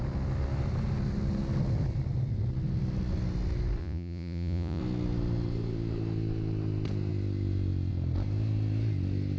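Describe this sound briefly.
Motorcycle engine running while being ridden, its revs climbing and dropping again and again as the rider accelerates and eases off.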